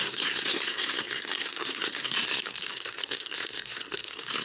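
Small plastic zip-lock bag crinkling and rustling in the hand as it is opened to get the rubber bands out: a dense, steady crackle that stops right at the end.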